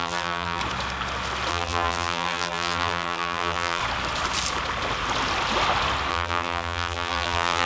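Steady wash of wind and small waves at the water's edge, with a low hum underneath and a few faint clicks.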